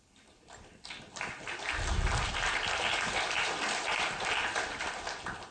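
Audience applauding: the clapping starts about half a second in, swells to full strength about one and a half seconds in, then dies away near the end.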